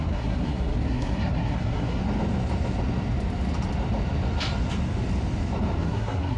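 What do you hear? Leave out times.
Osaka Metro Chuo Line subway train running through a tunnel, heard from inside the front car: a steady low rumble of wheels on rail, with a few sharp clicks.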